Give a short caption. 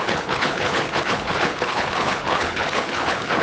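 Popped popcorn shaken hard inside a closed plastic snack bag, a dense, steady crackling rattle.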